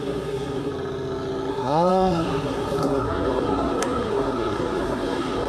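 Fishing boat's engine running with a steady, even drone. About one and a half seconds in, a man's voice sounds briefly over it.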